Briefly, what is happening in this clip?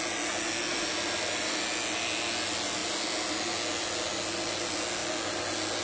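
Corded electric dog clippers running with a steady buzz over a constant airy hiss, as they are worked through a dog's coat.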